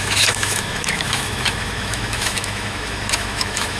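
Irregular light taps and clicks from pigeons moving about inside a bamboo cage, several close together early on and only a few later, over a faint low rumble.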